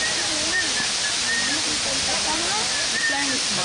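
A steady rushing hiss under faint, overlapping voices of people talking.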